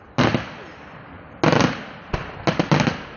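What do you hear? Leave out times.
Daytime fireworks display.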